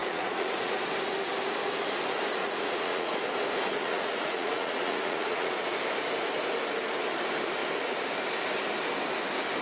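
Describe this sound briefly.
R32 subway train pulling out of the station into the tunnel: a steady rumble of wheels and motors.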